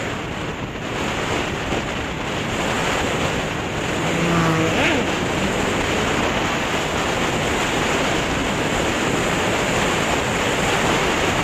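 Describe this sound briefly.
Steady rush of wind buffeting the microphone of a Honda CB500 motorcycle at road speed.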